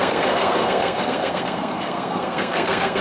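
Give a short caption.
Inside the cabin of the Limited Express Sonic, an electric express train running at speed: a steady rumble of wheels on rail with clickety-clack.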